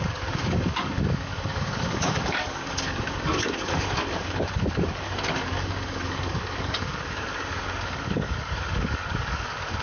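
JCB 3DX backhoe loader's diesel engine running steadily under load, with repeated sharp knocks and clatter from its bucket working the soil and earth dropping into a steel tractor trolley, bunched in the first half.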